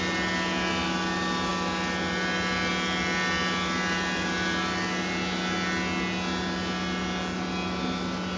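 Thicknesser planer running with a steady motor buzz while a wooden plank is fed through and planed, the cutter block adding a broad rushing noise.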